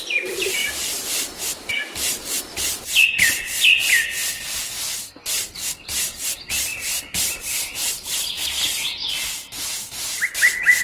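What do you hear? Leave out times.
Flat bristle paintbrush scrubbing paint onto a rough cement surface in quick, repeated short strokes.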